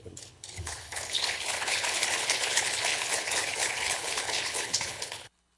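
Audience applauding, starting about a second in and cut off suddenly near the end.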